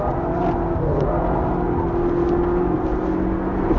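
Toyota Vitz GRMN's supercharged four-cylinder engine heard from inside the cabin, pulling hard at high revs at full throttle, its note held steady and climbing slightly, over road and tyre rumble.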